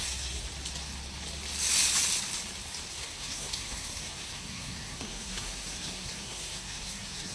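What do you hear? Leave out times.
Steady outdoor background noise.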